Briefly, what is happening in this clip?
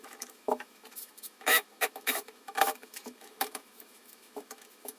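Cordless drill-driver backing out the screws of a flat-screen TV's back cover and internal boards, its motor running in short spurts among rapid clicks and the clatter of screws and plastic being handled.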